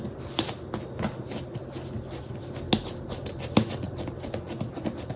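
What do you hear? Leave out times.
Hands folding and pressing soft, tacky tangzhong milk-bread dough on a silicone baking mat: faint, irregular sticky pats and small clicks, over a steady low hum.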